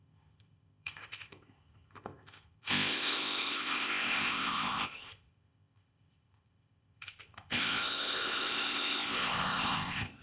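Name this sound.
impact driver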